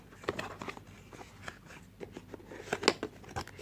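Paperboard perfume box being opened by hand: faint scattered clicks and scrapes of the flap and inner insert, with a few sharper ticks about three seconds in.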